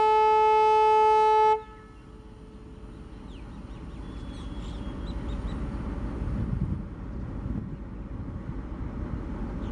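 ALCO WDG3A diesel locomotive sounding its air horn in one steady two-second blast that cuts off sharply. The low rumble of its 16-cylinder ALCO 251 diesel engine then grows steadily louder as the locomotive approaches.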